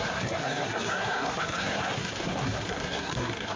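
Men's voices talking in the background over a low, steady rumble, with one sharp knock a little over three seconds in.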